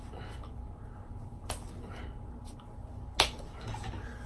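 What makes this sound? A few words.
finger snapping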